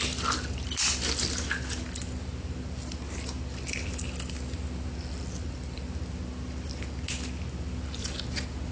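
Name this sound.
slime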